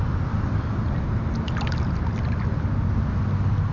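Shallow lake water sloshing and splashing around a hand holding a large rainbow trout upright to revive it before release, with a few brief splashes about one and a half seconds in, over a steady low rumble.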